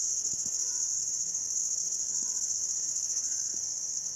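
Evening chorus of crickets: a loud, steady, high-pitched trill with a fine, fast pulse.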